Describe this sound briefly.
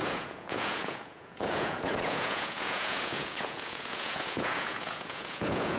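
Many fireworks going off at once.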